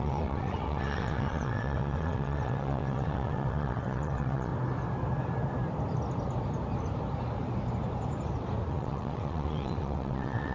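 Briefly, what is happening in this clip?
Outdoor morning ambience: a steady low background rumble.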